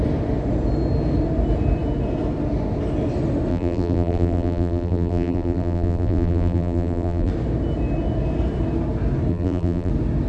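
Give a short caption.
SEPTA Adtranz M4 elevated-subway train running steadily at speed along the elevated track: a constant low running noise of motors and steel wheels on rail, heard from inside the car, with a few faint short high squeals.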